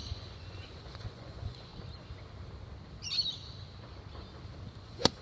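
A golf club striking the sand in a bunker shot: one short, sharp hit about five seconds in. Birds chirp briefly at the start and again about three seconds in.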